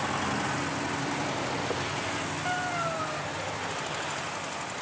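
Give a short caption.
Motorcycle trikes pulling away one after another, engines running steadily, with horn toots.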